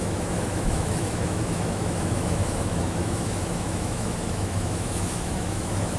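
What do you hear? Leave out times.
Loud, steady machinery noise in a steel fabrication shop: an even hiss over a constant low hum, with no breaks.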